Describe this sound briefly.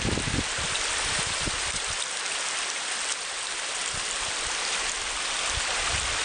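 Water rushing over the rock lip at the top of a waterfall, a steady hiss.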